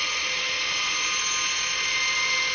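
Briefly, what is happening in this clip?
Lifting column of an IBC mixing station raising the mixer and its impeller shaft out of the container, running with a steady, high-pitched whir and hiss.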